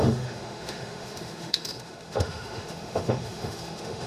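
Scattered metal knocks and clicks of hand tools and parts against a snowblower's auger housing, the sharpest knock near the end, over a steady low hum.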